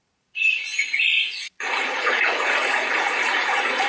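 Built-in nature sounds from the i-box Daybreak alarm clock's speaker, stepped through by button presses. About half a second in, a short clip of birdsong chirps plays and is cut off; from about two seconds in, a steady rushing brook plays.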